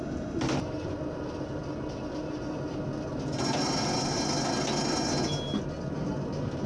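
Tram running along street track, heard from inside the driver's cab: a steady rumble with a sharp click less than a second in. About halfway it grows louder, with a high whine and two more clicks.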